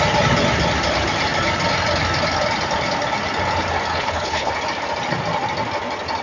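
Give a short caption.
Cummins QST30 V12 diesel generator set running loud.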